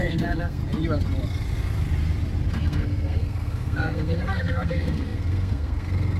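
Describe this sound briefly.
Auto-rickshaw engine running steadily with a continuous low rumble while the vehicle drives, heard from inside the open passenger cabin, with voices talking over it.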